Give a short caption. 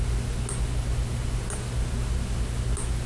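Wireless computer mouse buttons clicking: about fifteen sharp, irregular clicks, several in quick pairs, over a steady low hum.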